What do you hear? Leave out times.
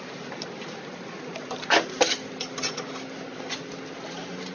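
Scattered light metallic clicks and taps of steel hydraulic hose fittings being handled, set in a bench vise and fitted with a wrench.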